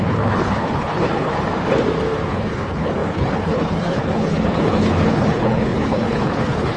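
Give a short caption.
Gotha T2-62 two-axle tram running along street track and through a curve, a steady rolling rumble with faint tones.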